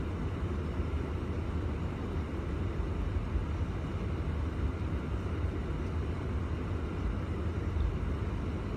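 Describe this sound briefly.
Steady cabin noise inside a Boeing 747-400 taxiing in after landing: its Rolls-Royce RB211 engines at low taxi power over a deep rolling rumble from the undercarriage.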